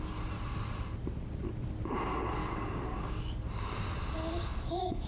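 Baby's excited breathy huffs, several long wheezy breaths in a row, with a short squeaky voice sound near the end.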